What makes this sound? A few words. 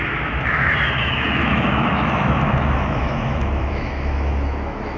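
aircraft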